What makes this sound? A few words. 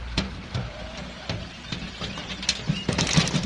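duck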